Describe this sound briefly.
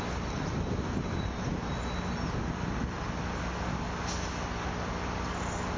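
Amtrak Downeaster passenger train rolling slowly over switches with a steady low diesel drone.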